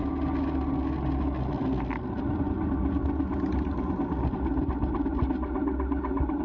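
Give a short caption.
Royal Enfield Himalayan's single-cylinder engine running steadily at low speed.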